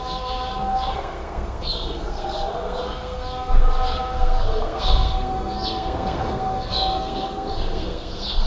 Sidi Bou Amar, Marrakesch, Marokko - ambience, prayer call, howl
yard ambience, prayer calls from nearby and distant mosques, dogs start to howl
(Sony D50, DPA4060)
Marrakesh, Morocco